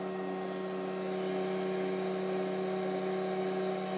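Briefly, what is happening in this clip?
FlashForge Creator Pro 3D printer humming steadily while it heats its extruders and build platform before printing.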